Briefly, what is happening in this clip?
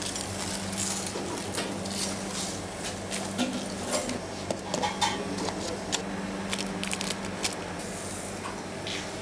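Steady low hum of bakery equipment, with scattered light knocks and clatter of metal baking trays and utensils being handled.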